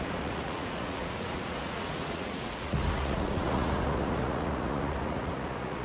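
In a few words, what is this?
sea waves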